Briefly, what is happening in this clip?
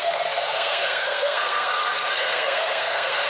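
Several battery-driven walking robot toys running together: a steady whirring hiss from their small geared leg motors.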